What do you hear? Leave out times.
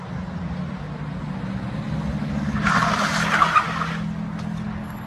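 Car engine running steadily.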